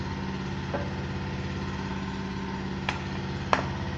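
Steel kitchen bowls clinking: three light metallic knocks, one about a second in and two close together near the end, as a small steel bowl of gram flour is emptied into a large steel mixing bowl and set back down. A steady low hum runs underneath.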